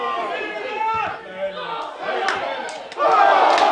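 Shouting voices at a football match, several people calling out over one another, rising suddenly into louder yelling about three seconds in as the attack reaches the goalmouth.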